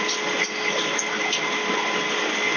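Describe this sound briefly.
Vertical milling machine running steadily, its spindle and coolant pump giving an even whine with coolant splashing. A few light metal clinks come from steel sprockets being stacked on the fixture.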